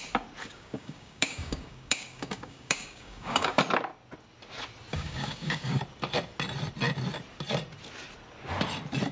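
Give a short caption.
Farrier's hand tools working a horse's hoof: a series of sharp knocks and clicks.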